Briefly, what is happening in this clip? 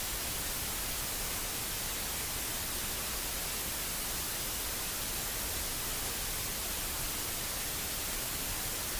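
Steady white noise: an even, unchanging hiss, strongest in the highs.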